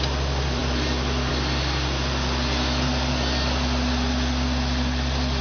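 Engine of an Avant 635 compact loader running steadily at working speed while the loader scoops soil and lifts the full bucket on its boom.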